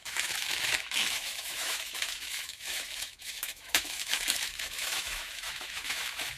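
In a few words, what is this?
packaging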